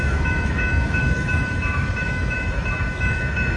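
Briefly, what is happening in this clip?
Long freight train of double-deck cars rolling past: a steady rumble of wheels on rail with a continuous high-pitched whine held over it.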